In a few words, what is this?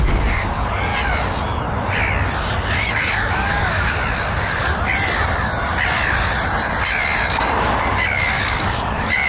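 birds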